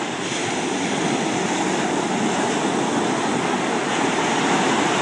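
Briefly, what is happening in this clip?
Small ocean waves breaking and washing up over a sandy shore: a steady rushing wash that swells and eases slowly as each wave comes in.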